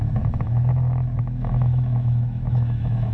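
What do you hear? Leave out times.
Sea-Doo personal watercraft engine running at a steady cruising speed while underway, its pitch holding nearly level with small dips, over a hiss of water and wind.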